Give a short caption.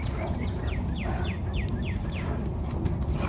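Two dogs play-wrestling on wood chips, with scuffling and soft knocks over a steady low wind rumble on the microphone.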